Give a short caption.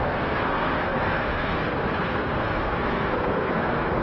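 Racing quadcopter's four Sunnysky 2204 brushless motors and propellers, heard close from the onboard camera.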